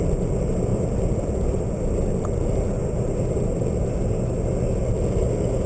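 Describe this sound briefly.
Steady rush of wind buffeting the microphone and road noise from a vehicle driving at speed, heard from inside the cab with the window open; a deep, unchanging rumble throughout.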